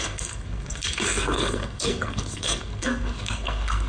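A person biting into and chewing a whole octopus: close-up eating noises made of irregular sharp clicks, several a second.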